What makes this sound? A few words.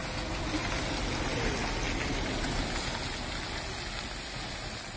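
truck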